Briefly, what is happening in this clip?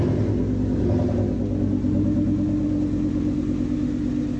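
Ford Mustang GT's 5.0-litre V8 starting and idling through an X-pipe with the resonators and mufflers deleted but the catalytic converters kept: a short crank.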